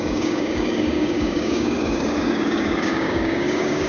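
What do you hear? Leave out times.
Axial SCX10 scale crawler's electric motor and gearbox whining steadily as it drives.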